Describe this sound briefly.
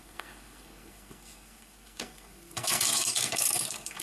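Smartphone display modules handled and set down on a silicone repair mat.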